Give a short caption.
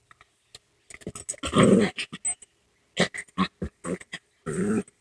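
Two small dogs play-fighting, growling in several bursts.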